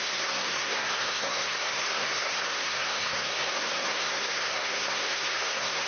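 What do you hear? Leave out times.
Steady rush of running water from a forest stream and small waterfall.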